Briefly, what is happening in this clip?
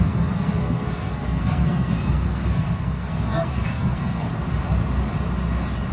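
Steady low rumble of an Amtrak passenger coach running along the track, heard from inside the car, with faint voices now and then.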